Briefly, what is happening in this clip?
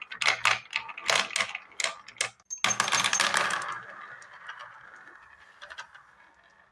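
Small plastic balls rolling around a plastic spiral-funnel marble run and dropping through it to the tiers below. They come in repeated bursts of quick clattering clicks, with a rolling hum between the clicks.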